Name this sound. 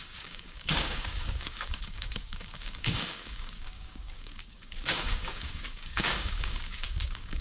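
footsteps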